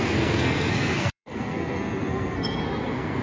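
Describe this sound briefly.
Diesel coach engines running and moving through a bus terminal, with street traffic.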